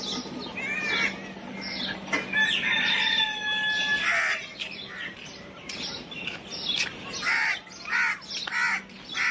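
Chickens and other birds calling over and over, with one longer held crow-like call from about two and a half to four and a half seconds in. A faint steady low hum runs underneath.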